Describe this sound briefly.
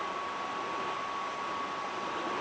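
Onboard running sound of a JR 205 series 600 subseries electric train: a steady rumble of wheels on rail with a whine held at one steady pitch, the train cruising at a constant speed.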